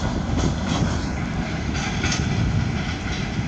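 Freight train of gondola and tank wagons rolling past on the track: a steady low rumble with a few faint clicks from the wheels.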